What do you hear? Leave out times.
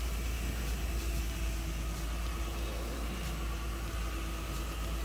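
Steady low engine rumble with a faint steady hum from a moving river cable ferry, heard from inside a car parked on its deck.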